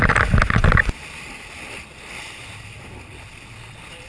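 Wind buffeting and water rushing past an inflatable boat under way, loud and choppy. About a second in it cuts off abruptly to quieter lapping water with a faint low motor hum.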